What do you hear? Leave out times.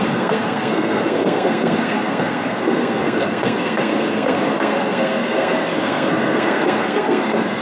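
Freight train of container well cars and boxcars rolling past at close range: a steady rumble of steel wheels on rail, broken by irregular sharp clicks and clanks as the wheels cross rail joints.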